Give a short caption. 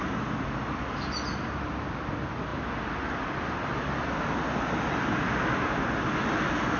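Double-deck regional push-pull train approaching and running in to stop at the platform: a steady rumble of wheels on rail.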